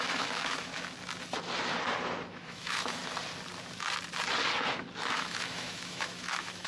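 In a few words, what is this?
concrete crumbling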